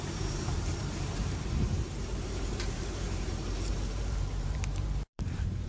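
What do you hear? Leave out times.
Land Rover Discovery engine running steadily at low revs as the 4x4 crawls a rutted dirt trail.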